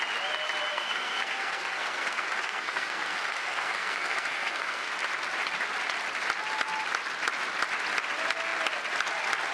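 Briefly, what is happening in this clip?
Theatre audience applauding steadily.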